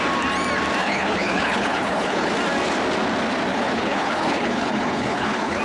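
Several IMCA Hobby Stock cars racing together, their engines running hard in a dense steady noise, with pitches that keep rising and falling as the cars lift and accelerate through the turns.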